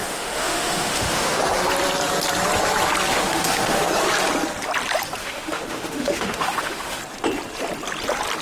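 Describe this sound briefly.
A small rowing boat being rowed along a river, with water noise from the oars and a few sharp knocks.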